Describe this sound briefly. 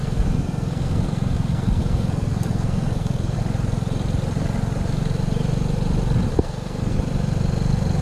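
Vespa Sprint scooter's engine running while riding at low speed, with a heavy low rumble of wind buffeting the handlebar-mounted microphone.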